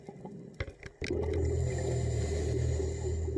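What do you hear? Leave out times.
Underwater sound of a scuba diver breathing.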